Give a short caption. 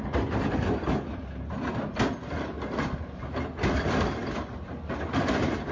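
Volvo EC210 LC crawler excavator working: its diesel engine runs under load while the bucket scrapes and breaks rock, with repeated knocks and clatter of stones.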